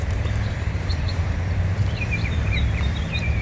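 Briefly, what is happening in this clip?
Steady low rumble of wind buffeting the microphone.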